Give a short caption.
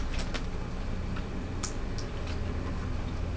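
Irregular small clicks and crackles of cooked blue crab shells being picked apart by hand.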